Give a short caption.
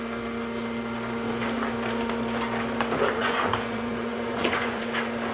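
A steady machine hum with a low held tone over a hiss, with small scattered clicks.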